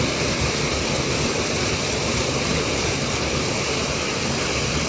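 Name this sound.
flowing water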